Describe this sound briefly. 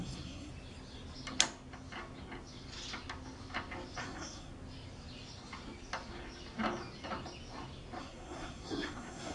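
Scattered knocks and light metallic clinks of tools and parts being handled at a table saw.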